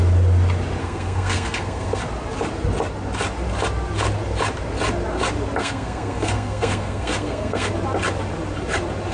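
Knife chopping green onion on a wooden cutting board: steady, evenly spaced strokes, about two or three a second, starting about one and a half seconds in, over a low steady hum.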